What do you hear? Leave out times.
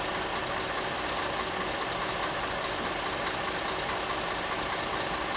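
Diesel engine of a Scania fire engine running steadily at idle.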